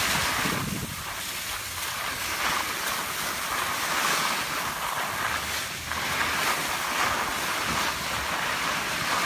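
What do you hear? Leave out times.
Skis sliding and scraping over packed snow, a continuous rushing hiss that swells and eases with the turns, mixed with wind buffeting the microphone.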